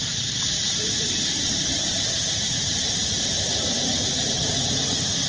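Steady, loud, high-pitched insect chorus drone, unbroken throughout, with a faint low rumble beneath.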